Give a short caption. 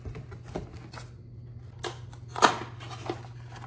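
Cardboard packing inserts and foam being handled and pulled out of a printer's shipping box: irregular knocks, taps and scrapes.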